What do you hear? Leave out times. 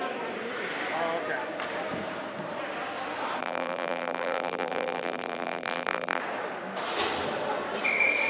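Ice-hockey arena ambience: indistinct chatter from players, benches and spectators, with scattered knocks of sticks and pucks.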